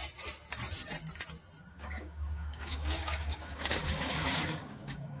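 Paper shop towel rustling and scrunching as an oil dipstick is wiped, in several short bursts, with light clicks and scrapes of the metal dipstick and its tube.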